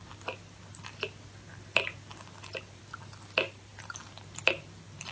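Water squeezed in drips from an upturned plastic water bottle into a plastic mixing bowl: faint, irregular small drips and clicks, one every half second to a second.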